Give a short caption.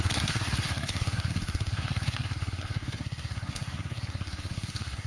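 Quad bike engine revving and pulling away.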